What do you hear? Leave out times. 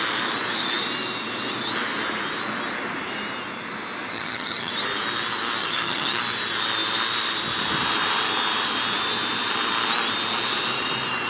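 Tarot T810 hexacopter in flight, its six 320 kV motors and 15-inch carbon-fibre propellers giving a steady buzzing drone with a high whine.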